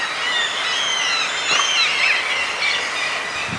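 A small songbird chirping and warbling repeatedly in the background. Near the end come low thumps and rustling as the air rifle is lifted off its wooden rest.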